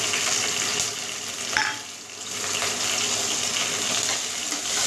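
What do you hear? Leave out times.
Sliced onions and curry leaves sizzling in hot oil in a non-stick kadai, stirred with a steel spatula that now and then scrapes and taps against the pan.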